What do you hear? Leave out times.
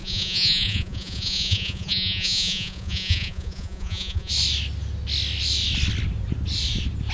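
Small birds feeding at a ground feeding pile, house sparrows and starlings, calling almost without a break: a string of short, high, downward-sweeping chirps over a steady low rumble.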